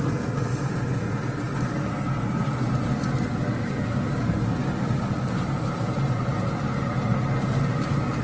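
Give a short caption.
Steady motor hum with several steady tones, the running fan of a Traeger pellet grill.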